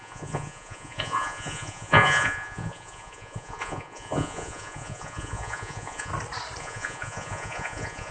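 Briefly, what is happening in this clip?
Wooden spatula stirring wet cassava leaves in an aluminium wok: irregular knocks and scrapes against the metal, some making the wok ring briefly, with the soft slosh of the cooking liquid.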